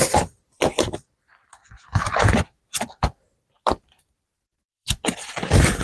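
Paper banknotes and a paper game booklet being handled and tucked into a plastic binder pocket: short rustles of paper and plastic, with a few small clicks and taps in between.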